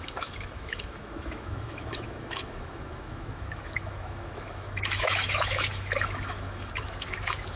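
White-tailed deer stepping and feeding in wet ground and brush: scattered sloshing and crackling, with a louder burst about five seconds in, over the trail camera's steady low electrical hum. The sound cuts off about a second before the end.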